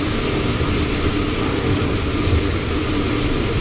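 Steady drone of a passenger ship's machinery, a constant hum with a few held tones over low rumble, heard in the ship's galley.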